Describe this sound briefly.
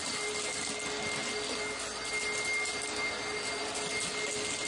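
Oreck XL upright vacuum cleaner running steadily on a shag rug, its motor giving a continuous high whine. Occasional sharp clicks and rattles come through as grit and debris are sucked up.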